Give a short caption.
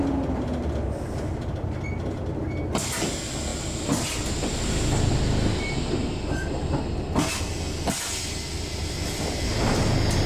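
MAN SL 200 city bus heard from inside the passenger cabin while driving.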